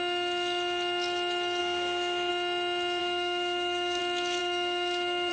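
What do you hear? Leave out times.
A steady, unchanging tone with even overtones, like a held drone, over a faint hiss.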